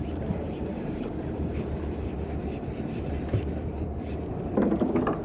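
Fishing boat's engine running steadily, a low drone, with wind noise on the microphone.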